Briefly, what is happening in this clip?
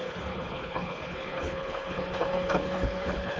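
811 series electric train running, its externally-fanned traction motors giving a steady whine that rises slowly in pitch as the train gathers speed, over a low rumble and irregular clacks of the wheels on the rail.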